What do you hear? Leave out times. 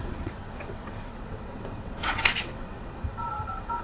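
Smartphone keypad dialing tones as a phone number is keyed in.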